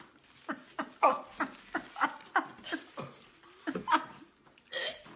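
A person gagging and retching in a run of short, sharp heaves, about three a second, in disgust at a rotten-egg-flavoured BeanBoozled jelly bean, followed near the end by one loud breathy burst like a spit or blow.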